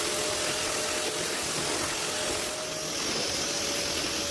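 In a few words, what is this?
wall miller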